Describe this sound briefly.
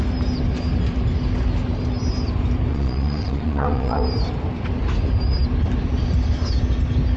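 Outdoor ambience of uneven low rumble and a steady low hum.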